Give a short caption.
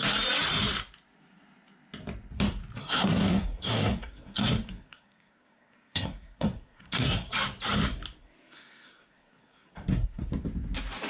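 Ryobi cordless driver running hinge screws on a wooden cabinet door, in four short bursts with pauses between.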